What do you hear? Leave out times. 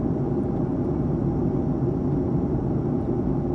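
Steady cabin noise of a Boeing 737-800 in flight, heard from a window seat: the even, low drone of its CFM56-7B turbofan engines mixed with the rush of air over the fuselage.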